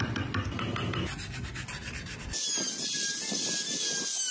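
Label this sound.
rotary tool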